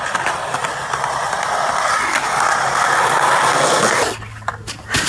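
Skateboard wheels rolling on a concrete path, a rough rumble with scattered clicks that grows louder as the board approaches, then stops about four seconds in.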